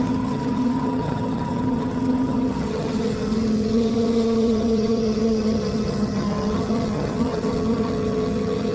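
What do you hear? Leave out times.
Zenoah two-stroke gasoline engine of a Bonzi Sports 47 Skater RC boat running at sustained high throttle, heard from on board.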